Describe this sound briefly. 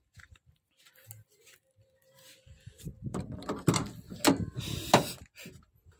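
Handling noises from getting into a pickup: a few faint clicks.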